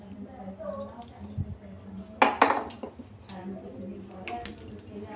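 Kitchen utensils knocking and clinking against a frying pan, with a cluster of sharp knocks about two to three seconds in and lighter knocks after.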